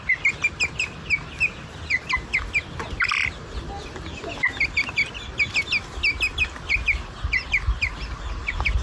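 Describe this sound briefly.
Muscovy ducklings and a young chicken peeping: quick runs of short, high peeps.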